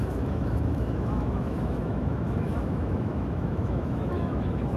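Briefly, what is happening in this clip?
Busy city street: steady traffic and passersby throughout.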